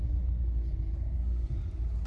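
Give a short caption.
Mahindra XUV700 driving over a rough road.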